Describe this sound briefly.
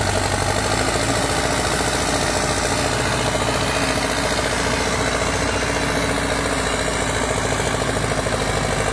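Farm tractor's diesel engine running hard under heavy load in a tractor tug-of-war, its rear wheels spinning.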